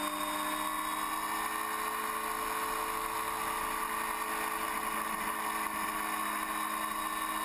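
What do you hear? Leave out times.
Engine of the vehicle carrying the camera, running at speed with wind and road noise.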